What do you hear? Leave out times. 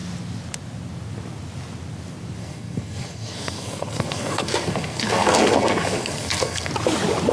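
Kayak paddle strokes: water splashing and dripping from the paddle blades.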